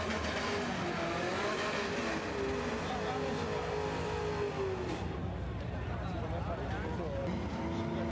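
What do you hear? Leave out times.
Two Chevrolet Corvette V8s revving at a drag-strip start line.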